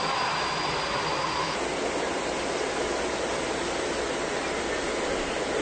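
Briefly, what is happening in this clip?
Steady rush of falling water from a waterfall and stream, an even continuous hiss.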